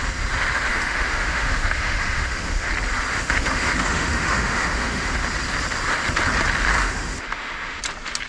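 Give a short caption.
Mountain bike rolling along a loose, gravelly dirt trail, with the tyres hissing and crunching and wind buffeting the camera microphone as a low rumble.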